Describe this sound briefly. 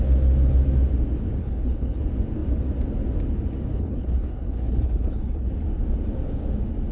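Inside a moving car: steady low rumble of the engine and tyres on the road.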